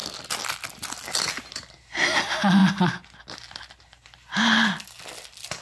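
Crinkle ears of a plush toy mouse crackling as a baby grabs and squeezes them. Two short vocal sounds come through, about two and a half seconds in and about four and a half seconds in, the first the loudest.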